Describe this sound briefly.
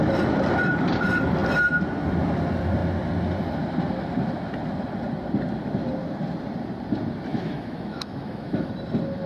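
Trams running on street track, rolling noise with a steady motor whine.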